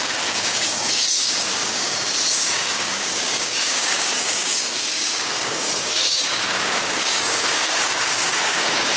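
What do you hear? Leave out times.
Intermodal freight train rolling past at speed: a steady rush and rattle of steel wheels on rail from double-stack container well cars and trailer-carrying flatcars, with thin high wheel squeal at times.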